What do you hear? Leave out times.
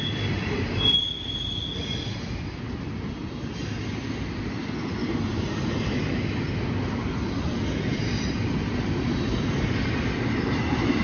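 Freight cars of a CSX train, tank cars and intermodal well cars, rolling past: a steady rumble and rattle of steel wheels on rail.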